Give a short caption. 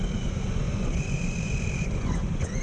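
Electric RC car's motor and drivetrain whining, the pitch rising and falling over and over as it speeds up and slows, over tyre rumble on rough concrete paving, picked up by its onboard camera.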